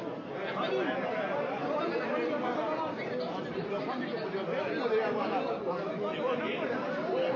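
Overlapping chatter of a group of men talking at once, steady throughout, with no single voice standing out.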